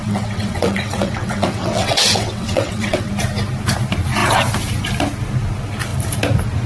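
Chocolate Labrador sniffing and eating peas off the floor: irregular short snuffles and mouth noises, with two louder ones about two and four and a half seconds in.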